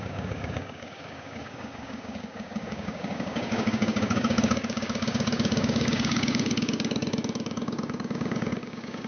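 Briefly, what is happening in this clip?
Vehicle engines running and passing, a low hum that swells and fades several times.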